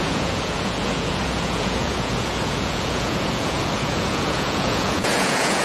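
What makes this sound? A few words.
ocean surf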